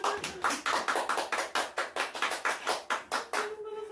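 Hands clapping in a quick, even rhythm of about five claps a second, stopping shortly before the end.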